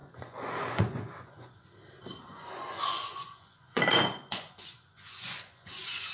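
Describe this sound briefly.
Long wooden rolling pin rolling out flatbread dough on a kitchen counter, with wooden knocks and rubbing and scraping noises.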